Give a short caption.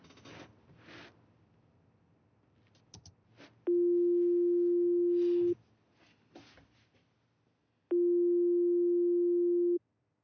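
Ringing tone of an outgoing call waiting to be answered.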